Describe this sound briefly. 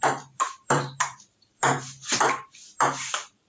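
Table-tennis rally on a wooden dining table.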